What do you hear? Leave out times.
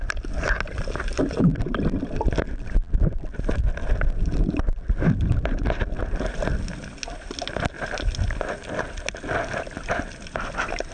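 Water sloshing and gurgling around a camera held just below the sea surface, heard muffled through the waterproof housing, with a constant low rumble and many small clicks and knocks.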